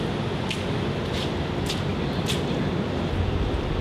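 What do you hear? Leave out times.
Steady outdoor city street background noise.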